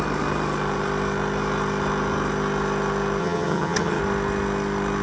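Nespresso Vertuo Plus capsule coffee machine at the start of a brew: a steady motor hum made of a few low tones, with one more tone joining about half a second in. A light click sounds about three and a half seconds in.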